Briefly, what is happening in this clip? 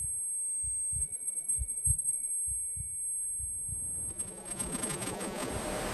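Film sound-design effect: a steady, high-pitched ringing tone.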